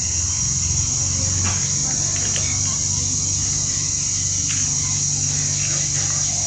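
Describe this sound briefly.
Steady high-pitched chirring of insects.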